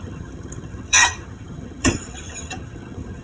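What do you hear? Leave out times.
Metal table knife tapping against a nonstick frying pan while dabbing margarine into it: six sharp clicks at uneven gaps.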